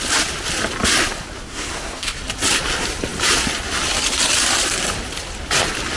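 Footsteps crunching through dry fallen leaves and twigs, at an uneven pace of roughly one step a second.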